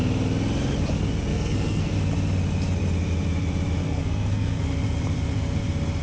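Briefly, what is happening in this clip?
Motorcycle engine running steadily throughout, its pitch rising and falling slightly a few times.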